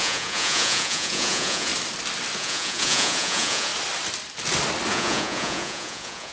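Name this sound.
plastic film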